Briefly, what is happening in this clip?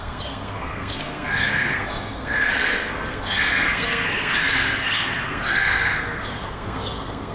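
City park ambience with birds chirping here and there.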